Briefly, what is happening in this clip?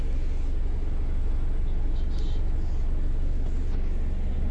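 Double-decker bus diesel engine idling, heard from the top deck as a steady, heavy low drone. It carries the rough exhaust note of a burst turbo exhaust.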